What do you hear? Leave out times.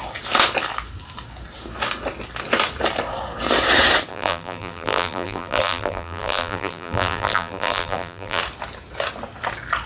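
Close-miked eating of cold buckwheat noodles and kimchi.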